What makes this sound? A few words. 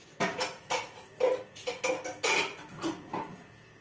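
dishes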